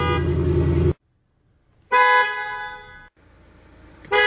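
Vehicle horn honking three times: a longer blast over engine rumble in the first second, then two shorter toots about two seconds apart, each fading away.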